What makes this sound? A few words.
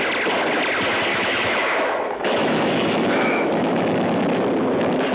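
gunfire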